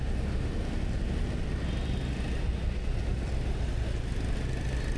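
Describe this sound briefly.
Steady road noise from a moving motorbike: a low rumble of wind on the microphone and engine, with the surrounding motorbike and car traffic.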